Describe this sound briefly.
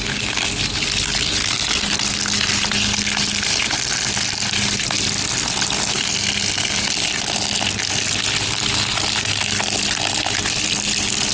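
Water pouring steadily from a garden hose and splashing.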